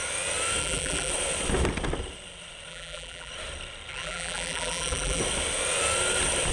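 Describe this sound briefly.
Engine running with its pitch rising over and over in repeated sweeps.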